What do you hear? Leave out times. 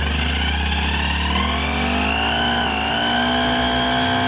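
Four-stroke petrol engine of a portable power sprayer running.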